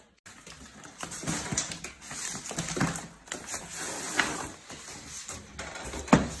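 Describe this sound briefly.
Cardboard box and its packaging being opened and handled by hand.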